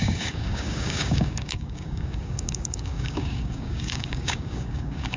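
Light clicks and rustles of fishing gear being handled, with one sharp click about one and a half seconds in, over a low steady rumble.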